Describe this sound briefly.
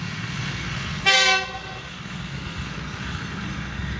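GEU-40 diesel-electric locomotive running with a steady low rumble as it pulls away.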